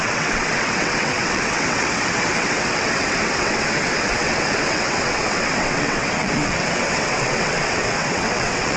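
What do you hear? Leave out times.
Creek water rushing down a rocky cascade and small falls: a steady, unbroken rush.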